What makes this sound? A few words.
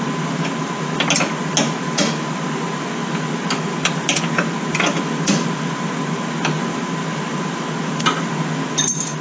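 hand tools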